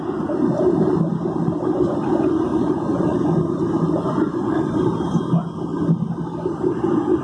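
Jet airliner cabin noise during the climb after take-off: a steady rush of engine and airflow sound heard from inside the cabin.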